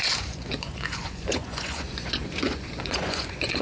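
Close-miked chewing of a mouthful of popover: a run of short, irregular mouth clicks and smacks, the loudest just after the start.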